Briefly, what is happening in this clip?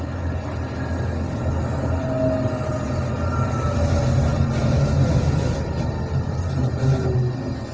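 BLT line 10 tram running along its track: a steady low rumble of wheels on rails, with the electric drive's whine gliding slowly up and down in pitch as the tram gathers and sheds speed.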